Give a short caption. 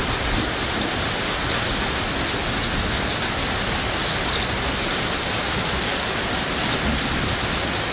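Steady rain falling: an even, unbroken hiss.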